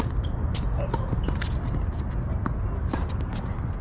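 Tennis ball impacts on an outdoor hard court: two sharp hits, about half a second and three seconds in, among lighter clicks and scuffs. A steady low rumble of wind on the microphone runs underneath.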